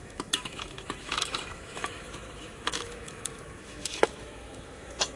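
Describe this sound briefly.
Irregular sharp clicks and light metal clinks from a large steel cooking pot and its lid, which is heaped with burning charcoal.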